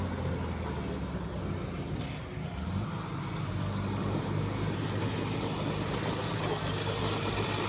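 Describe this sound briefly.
Heavy diesel engine of construction machinery running steadily, its pitch shifting up and down a few times.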